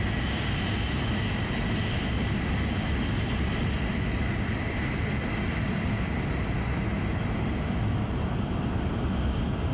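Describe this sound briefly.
E5 series Shinkansen running at speed, heard from inside the passenger cabin.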